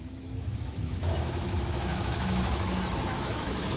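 Crowd voices over the low, steady running of a vehicle engine, with a hissing noise that jumps suddenly louder about a second in.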